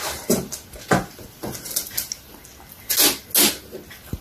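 Cardboard box being scratched and bitten at by a cat: a handful of short, sharp scrapes and rustles of claws and teeth on cardboard, the two loudest close together about three seconds in.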